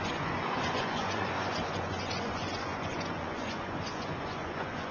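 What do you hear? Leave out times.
Outdoor ambience: a steady hiss that swells and fades several times, with scattered light clicks.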